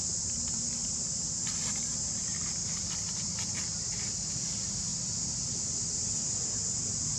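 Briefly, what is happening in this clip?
Steady, high-pitched insect chorus over a low, steady background rumble.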